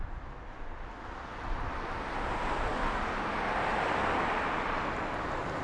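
Rushing vehicle noise that swells over about three seconds and then holds, over a low rumble.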